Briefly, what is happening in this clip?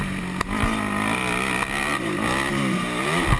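Yamaha sport quad's single-cylinder four-stroke engine revving hard and falling back again and again as it is ridden fast through the gears, with wind rushing over the microphone.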